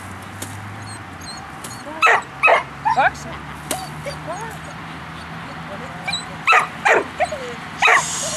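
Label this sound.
dog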